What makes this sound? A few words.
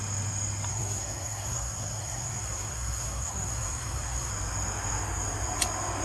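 steady tone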